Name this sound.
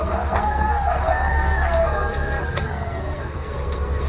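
rooster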